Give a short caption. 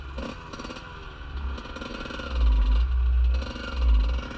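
Off-road vehicle engines running on a dirt trail, the revs rising and falling again and again.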